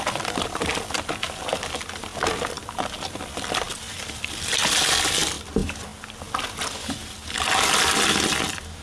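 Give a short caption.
Soap-soaked car sponges squeezed by hand: a continuous fine crackling and squishing of foam, with three longer, louder wet squeezes.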